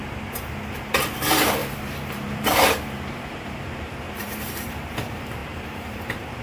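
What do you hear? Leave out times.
A coal forge's electric blower runs with a steady hum while a metal tool scrapes and clinks through the coal in the fire.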